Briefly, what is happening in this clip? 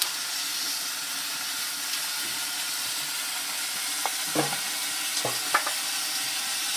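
Steady sizzling hiss of mushroom curry cooking in a pot over an open wood fire, broken by a few sharp knocks and clicks.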